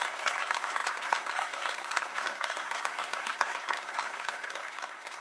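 Large studio audience applauding, a dense patter of many hands clapping that fades away toward the end.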